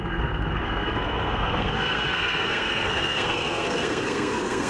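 Ilyushin Il-96 jet airliner's four turbofan engines at takeoff thrust as it lifts off and climbs: a steady, loud roar with a high whine that grows stronger midway.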